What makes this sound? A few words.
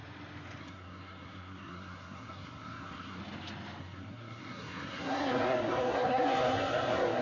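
train horn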